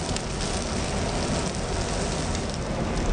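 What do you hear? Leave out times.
Pork belly and kimchi sizzling on a hot griddle, with the odd click of metal tongs.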